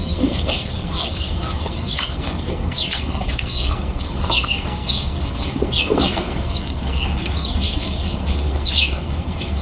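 Chewing and crunching green apple, with a few sharp crunches, while small birds chirp steadily in the background.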